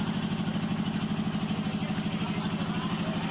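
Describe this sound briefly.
An engine idling steadily.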